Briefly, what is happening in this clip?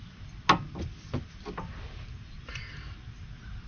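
Steel hand tools clinking and clanking as a socket, extensions and ratchet are fitted together and worked onto a bolt: scattered sharp metallic knocks.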